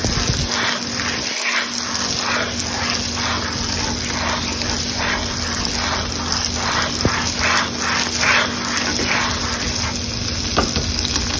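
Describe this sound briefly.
Melted butter bubbling and sizzling in a pan as spices are stirred into it with a spatula, with a steady crackle and a few sharp clicks of the spatula against the pan.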